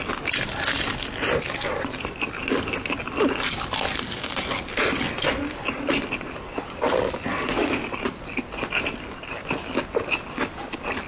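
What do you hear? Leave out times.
Biting into and chewing crispy fried chicken, a run of irregular sharp crunches, some louder than others.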